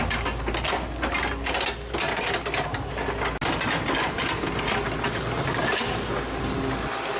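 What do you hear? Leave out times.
Doosan DX140W wheeled excavator's diesel engine running steadily while its bucket digs into earth and brush, with many sharp knocks and clanks throughout.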